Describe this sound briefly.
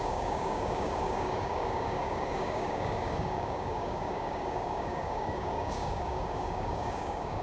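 R62A subway car running through the tunnel, heard from inside the car: steady rumble and wheel-on-rail noise.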